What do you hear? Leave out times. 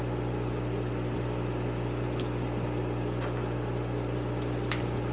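Steady electric motor hum of a small fan running.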